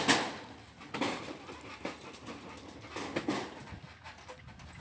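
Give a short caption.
A dog barking.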